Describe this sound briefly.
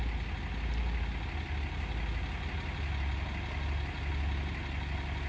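Propane-fuelled Toyota forklift engine running steadily while lifting a lathe on its steel stand off a pickup's bed, with a few sharp clunks spread through it.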